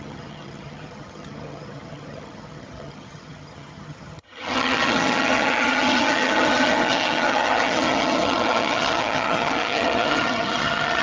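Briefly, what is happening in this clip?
Aircraft sounds in three cut-together takes. First a distant jet's rumble fades.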